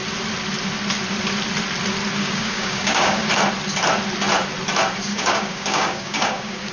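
Chicken frying in a deep fryer of hot oil, sizzling over a steady low hum. From about halfway through, a run of about ten sharp metal knocks, roughly three a second, as the wire mesh strainer full of fried chicken is knocked against the fryer to shake off the oil.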